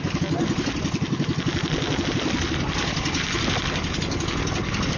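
Small engine of a bangka outrigger boat running with a steady, rapid chugging beat, under a wash of wind and water.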